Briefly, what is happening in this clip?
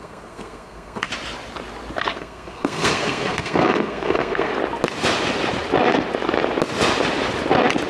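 A 24-shot, 500-gram consumer firework cake firing in rapid succession.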